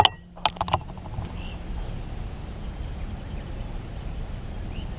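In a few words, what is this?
fishing gear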